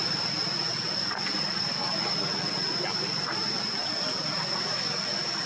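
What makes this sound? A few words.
insects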